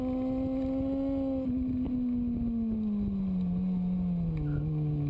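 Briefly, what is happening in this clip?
Kawasaki ZX-6R inline-four sport bike engine running hard under heavy wind rush, its pitch rising and falling with the throttle and gear changes.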